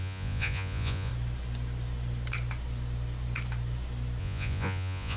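Small spring-loaded craft snips cutting around a piece of cardstock, a sharp click with each snip: about six cuts at irregular spacing.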